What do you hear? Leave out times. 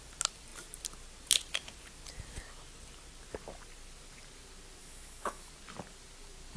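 A person chugging water from a plastic bottle: soft swallowing gulps and scattered sharp clicks and crinkles of the plastic bottle.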